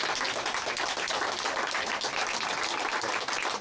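Many hands clapping: applause, as a dense, steady patter.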